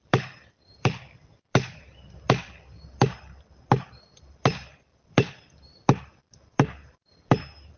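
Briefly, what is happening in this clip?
A hatchet striking wood over and over.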